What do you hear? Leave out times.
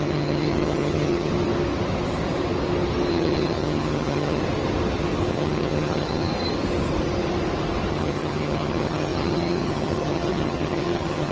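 Ryko R7B car wash machine running.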